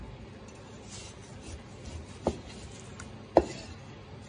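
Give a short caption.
Chinese cleaver slicing raw beef into thick slices, knocking on a plastic cutting board as each cut goes through.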